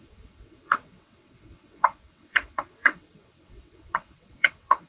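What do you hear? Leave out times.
About fourteen short, sharp clicks at uneven intervals, some single and some in quick runs of two or three.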